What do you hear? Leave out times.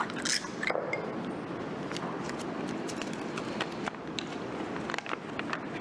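Scattered small clicks and crinkly rustling of lots being handled and drawn out of a draw pot, over a steady background room noise.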